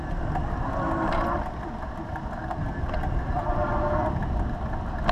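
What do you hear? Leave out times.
Wind on the microphone and tyre rumble from a Pedego City Commuter electric bicycle rolling over rough, cracked asphalt, heard from its handlebars. A few sharp clicks and knocks come through as the bike rides over bumps.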